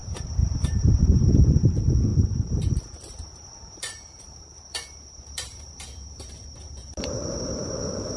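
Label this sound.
insects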